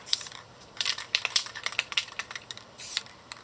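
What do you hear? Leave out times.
Rust-Oleum American Accents aerosol spray paint can spraying.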